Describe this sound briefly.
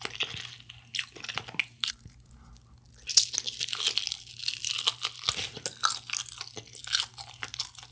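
Crunching bites into a fried chicken drumstick and chewing.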